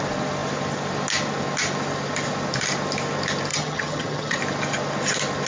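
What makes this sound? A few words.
vaping mod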